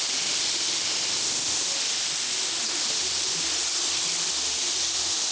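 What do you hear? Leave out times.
Oxy-acetylene cutting torch on a motorized track carriage hissing steadily as it cuts through a steel beam.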